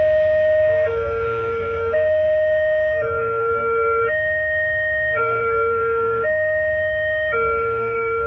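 Railway level-crossing warning alarm sounding its two-tone signal, switching between a lower and a higher tone about once a second. This is the signal that the crossing is closed for an approaching train.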